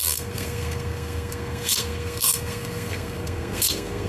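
Izumi hand crimping pliers being worked open and shut, giving four short, sharp metallic clicks a second or so apart as the jaws close and spring back open. The spring return is working freely.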